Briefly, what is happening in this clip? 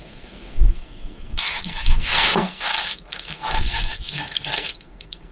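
Pan-fried cheese potato flatbread being cut with a knife.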